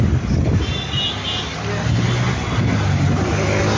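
Motor scooter engine running with a steady low hum and rumble while riding in street traffic. A brief high-pitched tone sounds about a second in.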